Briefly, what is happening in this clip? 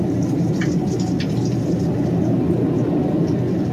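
Heavy rain coming down in sheets: a steady, unbroken rush of downpour, with scattered sharp drips and splashes close by.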